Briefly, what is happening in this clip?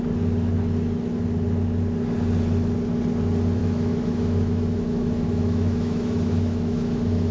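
The John J. Harvey fireboat's diesel engines running steadily underway: a loud, deep, constant hum with a slow, regular throb.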